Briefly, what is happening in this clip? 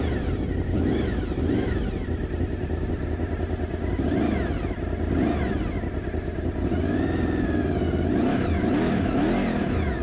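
Honda VFR750's V4 engine running through a Delkevic aftermarket silencer just after starting. The throttle is blipped several times, the revs rising and falling between steady running.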